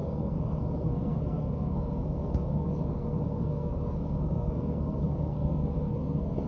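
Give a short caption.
Steady low electrical hum.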